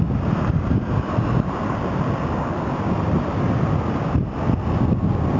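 Articulated tram running along street rails toward the microphone, heard as a steady low running noise mixed with wind buffeting the microphone.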